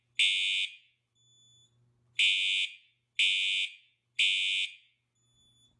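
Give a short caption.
Fire alarm horn sounding an evacuation signal in the temporal-three pattern.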